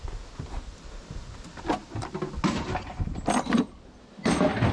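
Drawers being pulled out and handled: a series of knocks, scrapes and rattles, with the loudest knocks in the second half.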